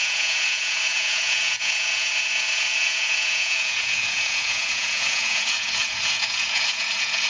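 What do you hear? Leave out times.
Two Lego Power Functions XL motors drive a plastic gear train at full speed, giving a loud, steady, high-pitched whir and grinding of meshing gears.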